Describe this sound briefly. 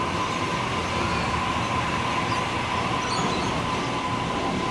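Sydney Trains Waratah double-deck electric train running past the platform.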